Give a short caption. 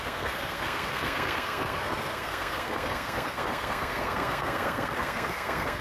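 Steady rushing noise with wind buffeting the microphone.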